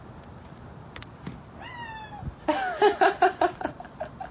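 An animal calling: one drawn-out call that falls slightly in pitch about two seconds in, then a quick run of short calls that slows toward the end.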